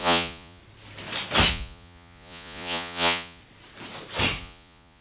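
Sharp swishes and snaps of a karate gi's sleeves, with soft thuds of bare feet on the mats, as a karateka steps through the closing knife-hand blocks of the Shotokan kata Heian Shodan. There are five sharp sounds, roughly one a second, two of them close together near the middle.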